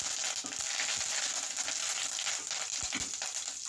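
Fresh curry leaves hitting hot oil in an aluminium pressure cooker: a sudden loud sizzle full of crackles and spattering pops, which eases a little over the seconds as the leaves' moisture boils off.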